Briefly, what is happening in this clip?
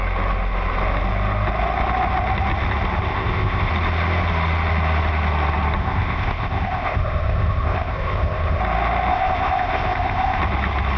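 Mini-dwarf dirt-track race car engine heard from inside the cockpit while lapping.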